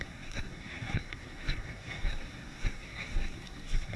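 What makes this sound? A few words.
footsteps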